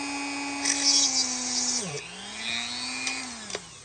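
Small handheld rotary drill running with a thin bit, drilling out the hub of a ball-mouse wheel. Its steady motor hum has a brief grinding hiss as the bit cuts and dips slightly in pitch under load. About two seconds in it winds down, speeds up again briefly, then spins down near the end.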